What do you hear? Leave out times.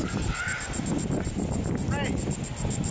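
Insects trilling in a fast, even, high-pitched pulse.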